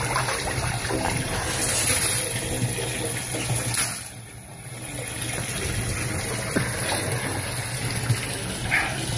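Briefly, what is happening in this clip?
Hot spring water pouring steadily from a pipe into a soaking tub, a continuous rushing splash.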